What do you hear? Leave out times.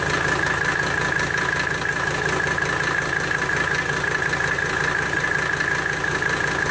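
Mercedes W123 OM617 five-cylinder turbodiesel starting at once and idling with its air intake removed, so the bare turbocharger's whine is heard along with the diesel clatter.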